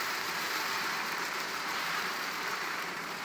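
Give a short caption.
Radish dosa batter sizzling on a hot dosa griddle while a ladle spreads it out. The hiss is steady and slowly fades.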